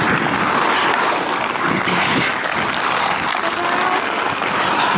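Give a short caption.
Ice skate blades scraping and carving across outdoor pond ice during a hockey game, a steady hiss broken by short scrapes.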